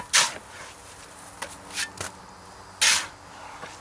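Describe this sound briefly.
A shovel scraping and scooping wet concrete mix in a wheelbarrow.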